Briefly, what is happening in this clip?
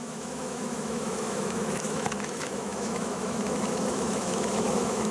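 A large freshly hived colony of honey bees buzzing loudly and steadily, heard close over the massed bees.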